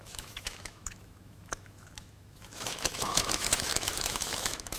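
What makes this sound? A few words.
paper receipt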